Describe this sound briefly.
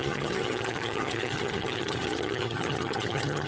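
Chicken drumsticks simmering in their juices in a steel pot, the liquid bubbling and crackling steadily over a low hum.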